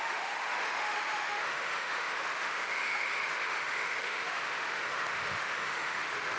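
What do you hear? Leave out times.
Audience applauding, steady and sustained.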